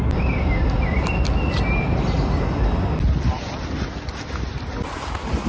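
Wind buffeting the microphone, heard as a low rumbling hiss that eases about three seconds in.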